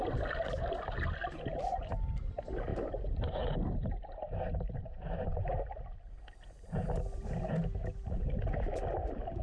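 Muffled underwater sound picked up by a camera held under the surface: water rushing and sloshing around the housing, with many short sharp clicks scattered through it.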